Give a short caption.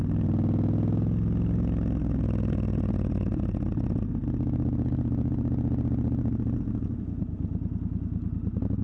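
Triumph Scrambler 1200 XC's 1200 cc parallel-twin engine running at low revs in city traffic.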